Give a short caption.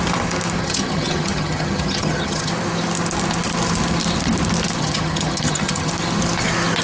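Kitchen fire burning through wooden cabinets.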